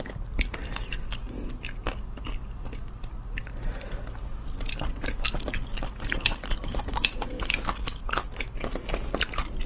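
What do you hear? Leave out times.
Close-miked eating sounds: dense small clicks and crackles of a toothpick picking meat out of sauced snail shells and of the shells knocking together, with some chewing.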